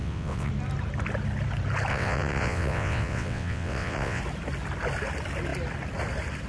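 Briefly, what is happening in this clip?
Pool water splashing and sloshing from a swimmer's arm strokes.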